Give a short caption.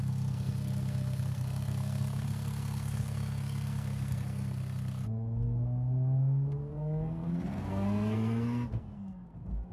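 Mitsubishi Lancer Evolution X's turbocharged four-cylinder, fitted with an Invidia N1 cat-back exhaust and an ETS 6266 Gen 2 turbo. It is given a few quick free revs from idle.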